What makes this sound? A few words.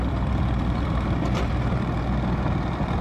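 excavator engine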